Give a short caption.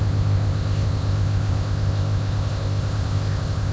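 Steady drone of the PJC-2 Harlow's Warner Super Scarab radial engine and propeller in cruise flight, heard inside the cabin.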